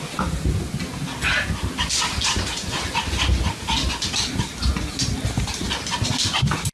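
Puppy panting in quick, uneven breaths as it makes its way down carpeted stairs, with soft bumps from its steps. The sound cuts off suddenly near the end.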